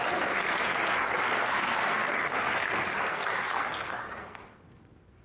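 Audience applauding, fading out about three and a half to four and a half seconds in.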